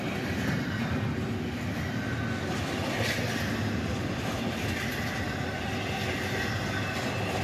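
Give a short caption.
Double-stack intermodal freight train rolling steadily past: a continuous rumble of railcar wheels on the rails with clickety-clack over the joints. Brief high-pitched tones come and go throughout.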